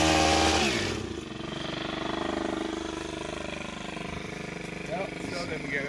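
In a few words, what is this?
hedge trimmer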